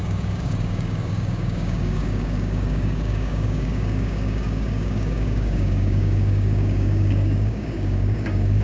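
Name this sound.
engine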